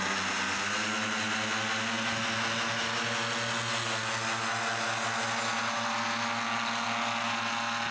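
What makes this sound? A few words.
paramotor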